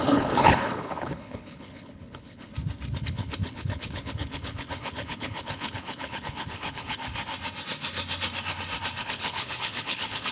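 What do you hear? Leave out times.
Dry cement being shaken through a metal sieve.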